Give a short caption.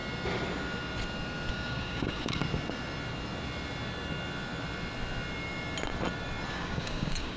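A hammer striking a steel chisel.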